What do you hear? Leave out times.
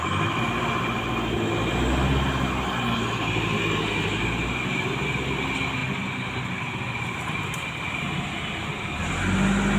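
JCB backhoe loader's diesel engine running under load as it digs, its note rising and falling.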